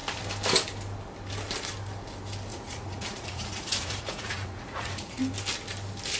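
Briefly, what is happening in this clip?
Rustling and light clicking of small enamel keyrings on paper backing cards being handled and dropped into plastic crates, many short irregular rustles and clicks.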